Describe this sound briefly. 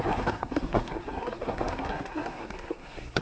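Bicycle rolling fast over a rough, rocky dirt trail: tyres crunching on gravel and stones, with irregular knocks and rattles from the bike over the bumps and wind rumbling on the action-camera microphone.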